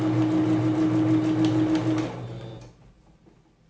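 Domestic electric sewing machine stitching steadily at speed during free-motion quilting, a steady motor hum; it slows and stops about two and a half seconds in.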